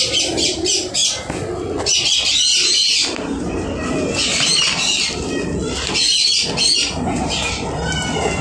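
Pigeons in a cage: several short bursts of wing flapping and feather rustling, with a few short high chirps near the end.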